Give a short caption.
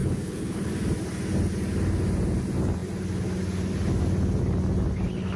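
Jet boat's engine running steadily at speed, with the rush of water and wind around the hull.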